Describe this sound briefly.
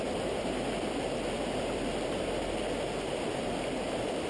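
Steady rush of a clear mountain stream running over rocks and riffles, an even noise that does not change.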